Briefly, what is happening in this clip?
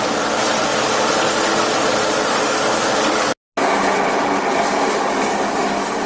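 Belt-driven plastic scrap crusher (granulator) grinding plastic pieces into flakes: a loud, dense, steady mechanical rattle and grind.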